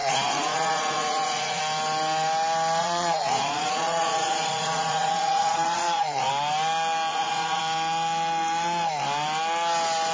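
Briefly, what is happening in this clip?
Two-stroke chainsaw ripping lengthwise along a log.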